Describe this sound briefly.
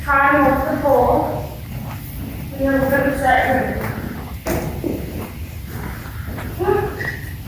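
A woman's voice in several short spoken phrases.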